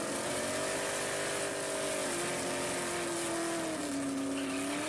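Red first-generation Pontiac Firebird drag car doing a burnout. The engine is held at high revs over the hiss of the spinning rear tyres, its pitch sagging a little twice and climbing again near the end.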